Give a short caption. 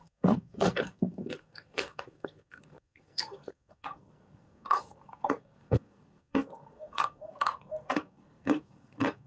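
Two people biting and chewing dry chunks of white edible clay close to the microphone: a long run of short, sharp, irregular crunches.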